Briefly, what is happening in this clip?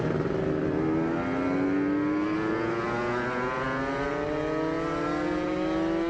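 Kawasaki Ninja motorcycle with an aftermarket Aitech exhaust, ridden on the road. Its engine note rises and falls over and over as the rider accelerates and eases off through the gears.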